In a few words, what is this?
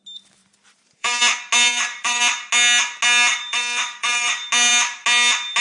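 fire alarm horn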